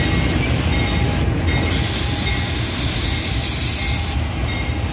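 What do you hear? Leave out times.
GE U20C diesel-electric freight locomotives, twelve-cylinder engines, rumbling steadily alongside a train of tank cars.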